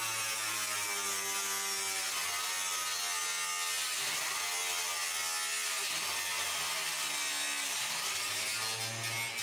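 Angle grinder running continuously as it cuts metal, a steady high whine with a hiss of grinding. Its pitch sags twice under load as the disc bites, and it eases off near the end.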